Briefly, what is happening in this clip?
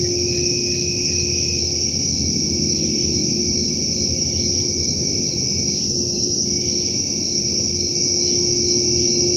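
A steady high chorus of crickets over a constant low machinery hum with a steady droning tone. The hum is the industrial production noise being recorded as a disturbance. A few shorter, higher tones come and go over it.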